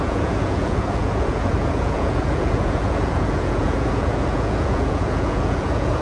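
Steady rushing flight-deck noise of a Boeing 747-400 in flight: airflow and air-conditioning hiss, even and unchanging.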